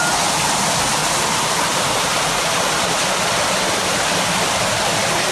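Steady rush of running water, an even hiss with no change in level.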